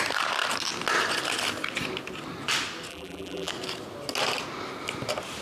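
A new NVMe SSD's retail packaging being opened by hand, crinkling and cracking in scattered bursts, with one sharp crack about half a second in.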